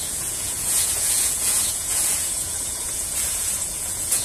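Pot of frozen leeks sizzling steadily in hot oil and pepper paste on a small stove. A few soft handling sounds come through, and there is one sharp click near the end.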